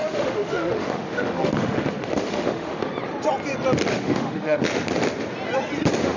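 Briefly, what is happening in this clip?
Fireworks and firecrackers going off across the neighbourhood: a steady scatter of sharp bangs and crackles, with a few louder reports spread through, over people's voices.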